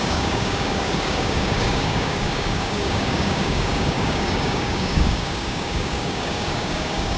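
Ocean surf and wind on the microphone: a steady rushing noise over a low, uneven rumble.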